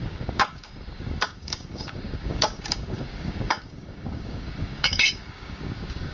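Hatchet chopping into a dry Osage orange limb to split it: a series of sharp chops, irregularly spaced about half a second to a second apart, followed about five seconds in by a brief ringing clink.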